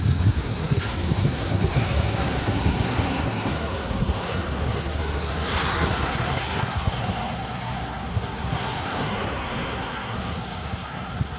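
Wind buffeting the microphone in an uneven low rumble, with road traffic passing, loudest about halfway through.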